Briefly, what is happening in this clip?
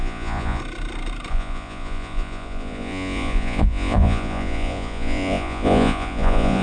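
Dirt bike engine running and revving as the bike is ridden over rough single-track, with clatter from the bike over the ground.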